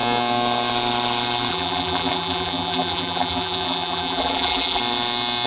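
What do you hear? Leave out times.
AC TIG welding arc on aluminum from an AHP AlphaTIG 200X set at 75 amps with a 120 Hz AC frequency: a steady, even buzz.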